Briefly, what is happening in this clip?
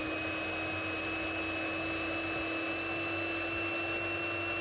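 Hilti SF 6H-22 cordless hammer drill running with no load, its motor whine climbing in pitch in many small, even steps and slowly getting louder as the trigger is squeezed a little at a time. The steps show the drill's very fine variable-speed trigger control.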